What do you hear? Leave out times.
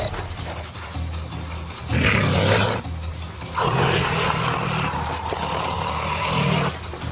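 Harsh animal growling and hissing, in three long bursts.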